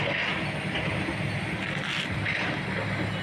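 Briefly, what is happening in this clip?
Steady low engine hum of construction machinery, broken by a few sharp knocks and clanks.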